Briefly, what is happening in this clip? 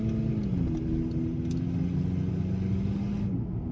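Inside a car's cabin: a steady low rumble of the engine and road with scattered light ticks.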